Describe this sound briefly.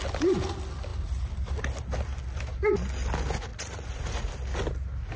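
A dog giving short yips, about seven in all, each dropping in pitch, spread irregularly over the stretch. Scattered rustling and knocking runs between them.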